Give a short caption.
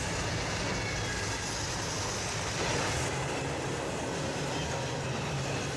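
Freight train's boxcars and autorack cars rolling past close by: steel wheels on the rails making a steady, loud rumble that doesn't let up.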